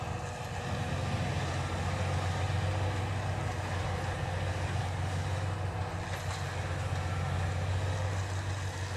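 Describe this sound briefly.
John Deere 6190R tractor's six-cylinder diesel running steadily under load while its rear FAE hammer flail mulcher shreds brush and woody debris on the ground. A constant low engine hum sits under a dense rushing grind from the rotor.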